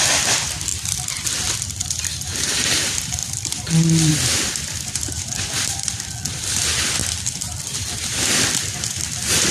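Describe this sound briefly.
Burning piles of dry leaves crackling.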